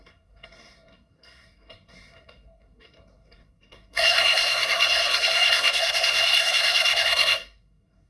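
A customised Moltó toy military truck gives out a loud, steady buzz with several pitches and a fast flutter, starting about three and a half seconds in and cutting off abruptly about three and a half seconds later. Faint handling clicks come before it.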